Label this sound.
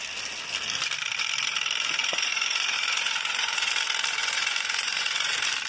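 toy train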